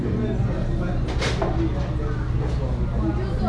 Sao Paulo, Liberdade, small restaurant
- Liberdade, São Paulo, Brazil